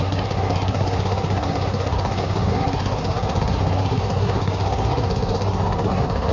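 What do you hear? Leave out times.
Small engine of a wooden river boat running steadily under way, a constant even hum with no change in speed.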